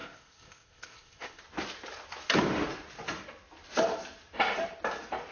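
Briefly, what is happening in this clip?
Split firewood pieces clunking and knocking together as they are picked up from a woodpile, in an irregular series of about ten hollow knocks.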